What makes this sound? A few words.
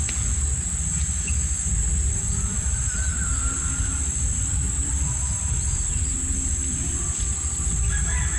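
rooster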